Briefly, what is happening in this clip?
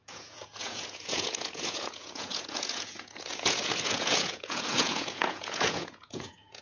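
Plastic courier mailer bags crinkling and rustling as they are handled and set down, in irregular bursts with short pauses between them.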